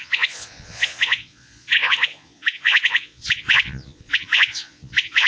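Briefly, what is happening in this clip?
Caged quails calling.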